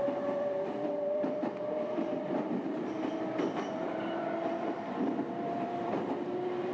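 Meitetsu electric commuter train heard from inside the carriage as it picks up speed, its motor whine slowly rising in pitch over the running rumble. Scattered clicks of the wheels over rail joints come through.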